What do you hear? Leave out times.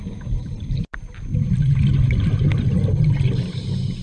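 Scuba diver breathing through a regulator, heard underwater.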